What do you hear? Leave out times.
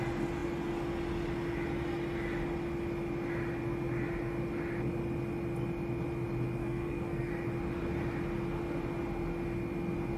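Thick, creamy lassi pouring from a jar into clay cups, over a steady low hum.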